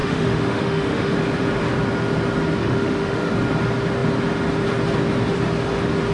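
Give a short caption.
Forced-air dog grooming dryer running steadily: a motor hum with a steady tone under a rush of air from the hose.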